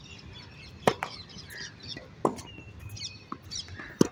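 Tennis ball being hit back and forth in a rally on a hard court: three sharp pops, the loudest about four seconds in as the near player strikes a forehand, with fainter knocks between. Birds chirp throughout.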